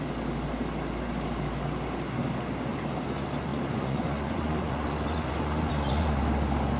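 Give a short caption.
Stream water pouring over a small weir.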